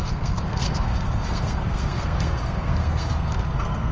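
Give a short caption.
Brass fitting of a propane refill hose being screwed onto a 1-lb propane cylinder by gloved hands: many small clicks and taps from the metal parts. A steady low rumble runs underneath and is the loudest thing.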